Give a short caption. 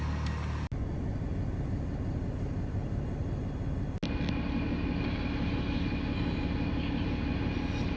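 METRO Blue Line light rail train moving through an enclosed underground station: a steady running hum with a held tone, echoing off the concrete.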